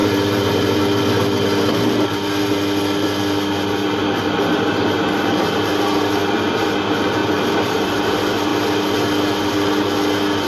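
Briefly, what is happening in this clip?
Pillar drill press running steadily with a low electric-motor hum while its bit is fed by hand into a steel tube clamped in a machine vise.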